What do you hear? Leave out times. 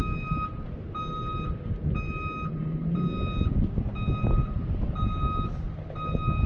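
Thomas C2 school bus reversing: its engine running throughout.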